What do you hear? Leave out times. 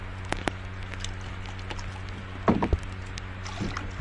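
Gill net being hauled by hand out of the water over the side of a wooden boat.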